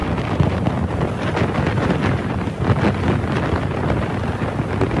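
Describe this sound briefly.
Wind buffeting the microphone: a steady, gusty rushing noise.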